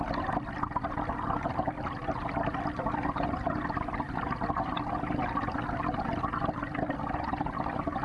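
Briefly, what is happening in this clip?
Steady churning of circulating water inside a 55-gallon aquarium, heard by a camera within the tank: a constant, even rush with no separate splashes or clicks.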